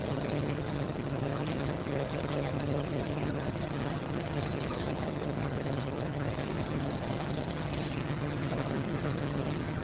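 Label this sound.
propeller aircraft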